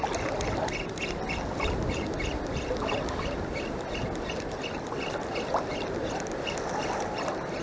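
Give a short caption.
Choppy shallow sea water lapping around a wading angler, a steady wash of water noise.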